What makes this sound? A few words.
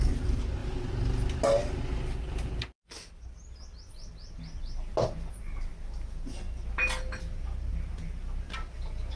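steel plate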